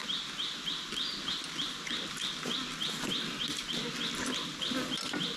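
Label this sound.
animal chirping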